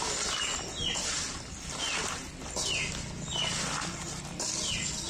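A hand squeezing and tossing cut vegetables coated in spice paste and oil in a metal basin: a wet, squelching rustle that repeats about every second, each stroke with a short squeak.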